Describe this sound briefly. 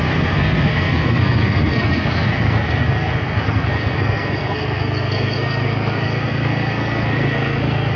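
Motorcycle engine running steadily, a continuous low hum with road hiss over it.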